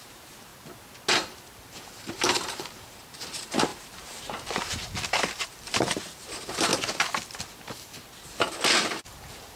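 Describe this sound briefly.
Irregular clicks, knocks and scraping rustles of hands-on work with metal feed-line parts and of boots moving through wood-shavings litter.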